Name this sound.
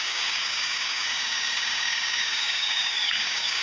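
drill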